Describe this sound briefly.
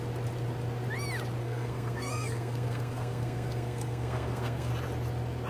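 Three-week-old kittens mewing.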